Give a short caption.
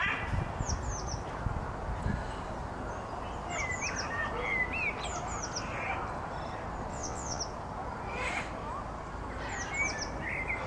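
Small songbirds singing.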